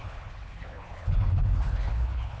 Valenciennes, France - Underground river
The Rhonelle underground river, below the Valenciennes city. Distant sounds of the connected sewers, rejecting dirty water into the river.
24 December, 11:30